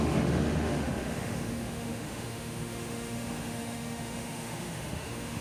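Rooftop air-cooled chiller and condensing units running: a steady mechanical drone of compressors and condenser fans with several fixed tones. A deeper low hum drops away about half a second in.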